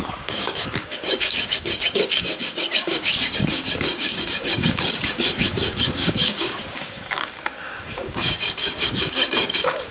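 A knife scraping scales off a large fish in quick, repeated strokes, with a short pause about two-thirds of the way through before the scraping resumes.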